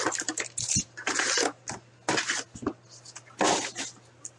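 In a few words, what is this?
card packs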